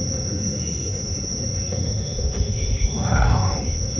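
Steady, high-pitched drone of insects in a summer meadow, with a low rumble of noise underneath and a brief louder rush of noise a little past three seconds in.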